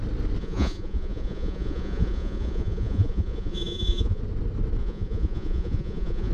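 Sport motorcycle riding along with heavy wind rush on the microphone, its engine drone rising slowly near the end. A brief high ringing tone sounds about three and a half seconds in.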